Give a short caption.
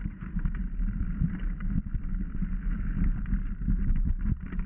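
Mountain bike riding fast down a dirt forest trail: a continuous rumble of tyres on dirt and wind on the microphone, with many small clicks and rattles from the bike over rough ground.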